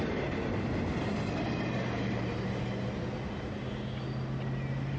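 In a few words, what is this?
freight train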